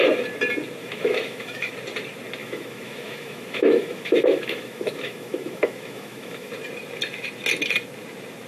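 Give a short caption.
Glass whiskey bottle and shot glasses being handled and set down on a table: a scatter of short clinks and knocks.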